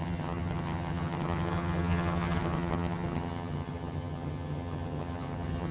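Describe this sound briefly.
Sea waves washing onto a shore, with a steady low rumble.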